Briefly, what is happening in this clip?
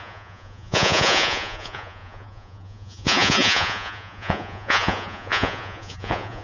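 Small-arms gunfire.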